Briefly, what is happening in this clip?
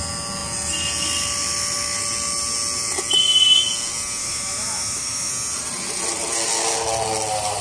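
Homemade mini drill, a small DC motor with a chuck and bit, running with a steady whine while drilling a printed circuit board.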